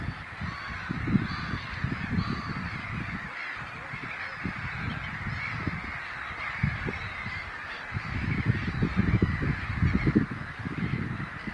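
A steady chorus of many waterbird calls, honking goose-like calls among them, with gusts of wind rumbling on the microphone that come and go.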